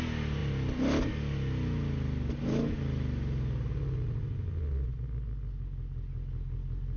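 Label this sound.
car engine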